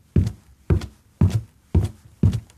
Footsteps Walking On Wooden Floor Fast Pace
Asphalt, Boots, Clothing, Concrete, Fabric, fast-pace, fast-speed, Floor, Foley, Footsteps, Hard-Floor, Hardwood-Floor, Heels, High-Heels, Man, Quiet, Running, Shoes, Sneakers, Staggering, Trainers, Trousers, Walk, Walking, Woman, Wood, Wooden, Wooden-Floor